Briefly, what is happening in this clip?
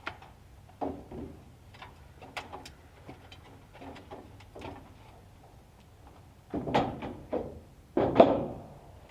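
Irregular knocks, clanks and scrapes of stainless steel chimney pipe being handled on a ladder and against a corrugated metal roof.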